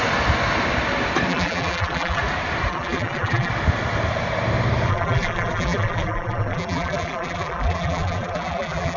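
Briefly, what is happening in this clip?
Large farm tractor's diesel engine running under load as it tows a carry-scraper through loose soil, with occasional knocks; the sound gets steadily quieter as the tractor moves away.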